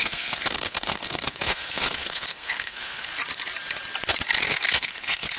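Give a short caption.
Rapid clicks, taps and scrapes of a bench power supply's case being taken apart: screws backed out and the side panels and cover lifted off.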